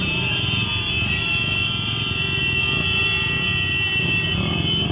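Engines of a large group of motorcycles and scooters riding together, a steady mixed engine noise, with a steady high-pitched tone running above it.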